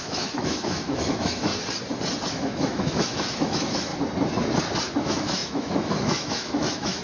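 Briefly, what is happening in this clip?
Freight train passing at speed behind an EWS-liveried Class 66 diesel locomotive.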